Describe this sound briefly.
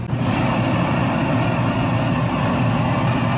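Handheld butane blow torch searing cubes of wagyu beef on a grill.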